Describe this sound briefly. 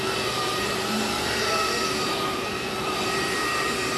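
Black & Decker 20-volt cordless stick vacuum running on its carpet setting, its motor giving a steady whine while the powered brush head is pushed back and forth over carpet.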